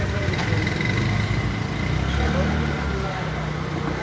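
Street background noise: a steady low engine rumble, like traffic or an idling vehicle, with indistinct voices.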